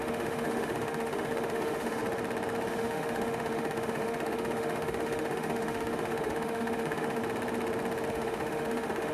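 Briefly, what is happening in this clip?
Film projector running: a steady mechanical whirr and clatter with an even hum, unchanged by the cuts in the picture.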